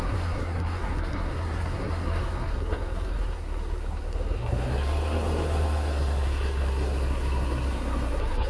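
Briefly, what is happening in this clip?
Motorcycle on the move.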